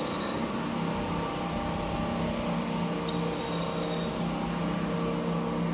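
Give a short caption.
Vertical lathe running steadily, its rotating table and drive giving a constant hum of several steady tones as it turns a stack of welded steel plates.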